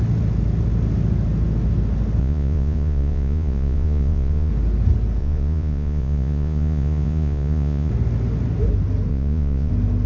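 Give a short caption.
MAZ-226.069 bus running on the road, heard inside the cabin: a steady low engine and road drone whose engine note shifts in pitch a few times as the speed changes.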